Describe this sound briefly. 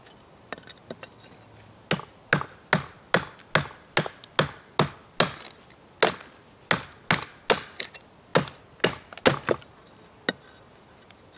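Hatchet chopping into an upright hardwood stick, hewing chips off a fork blank.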